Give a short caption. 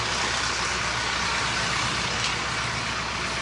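Tractor engine running steadily with an even low hum while its front loader holds up a round hay bale.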